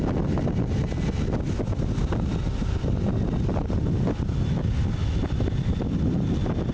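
Wind buffeting the microphone of a camera carried in a moving vehicle, a steady low rumble with road noise.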